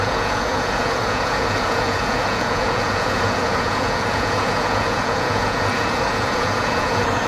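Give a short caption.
Metal lathe running steadily while its cutting tool turns down a metal bar: a continuous machining noise with a low hum underneath.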